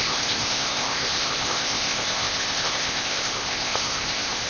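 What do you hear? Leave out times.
Rain falling steadily, an even hiss that holds constant.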